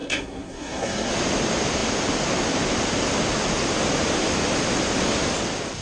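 Fast mountain river running over rocks in white water: a loud, steady rush that starts about half a second in.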